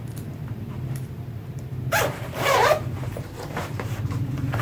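Zipper on a children's body-armour jacket pulled once about two seconds in, a quick rasp lasting under a second, over a low steady hum.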